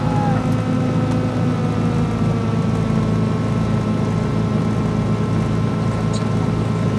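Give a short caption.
Cessna 310's twin piston engines running steadily at low taxi power, heard inside the cabin.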